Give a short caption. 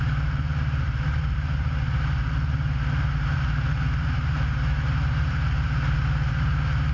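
Aeronca light airplane's engine and propeller running steadily in flight, a loud even drone with no change in pitch.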